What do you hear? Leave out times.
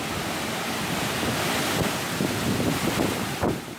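Hurricane-force wind gusting through trees and power lines with driving rain, the gusts buffeting the phone's microphone. A high whistle rises and fades with several of the gusts.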